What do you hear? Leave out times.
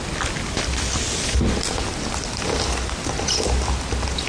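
Clear Elmer's glue slime, still a little sticky, being kneaded and pressed by hand on a wooden table.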